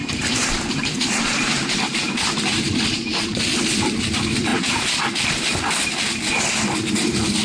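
Irregular rustling and crackling of dry leaves and twigs, steps pushing through woodland undergrowth.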